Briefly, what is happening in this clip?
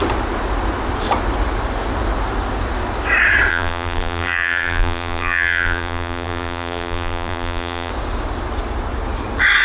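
A crow cawing.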